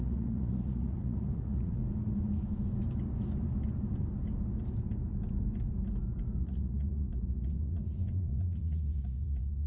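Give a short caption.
Cabin sound of a BMW M550d xDrive on the move.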